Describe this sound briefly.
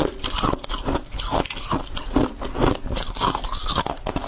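Freezer frost being bitten and chewed close to a clip-on microphone: a dense, continuous run of loud, crisp crunches as the packed frost breaks between the teeth, with some scraping of the frost chunk in the hands.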